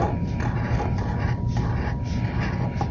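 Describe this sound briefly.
Thin felt-tip marker drawing on paper: faint, short strokes in quick succession as rows of small loops are drawn.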